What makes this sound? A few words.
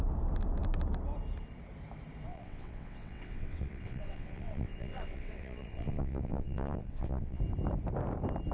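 road noise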